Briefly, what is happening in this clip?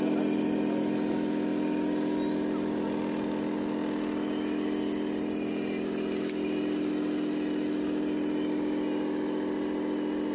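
Ride-on toy dump truck's electric motor giving a steady hum of several fixed pitches, slowly fading as it moves away.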